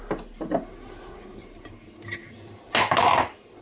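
Kitchen handling sounds: a few light knocks, then a short, loud clatter of hard kitchen objects about three seconds in.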